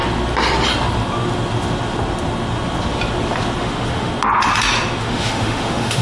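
Kitchen knife and glass baking dish handled on a bamboo cutting board: two short scrapes about half a second and half a second in as cut fig pieces are pushed along, then a louder scrape about four and a half seconds in as the glass dish is set down. A steady low hum runs underneath.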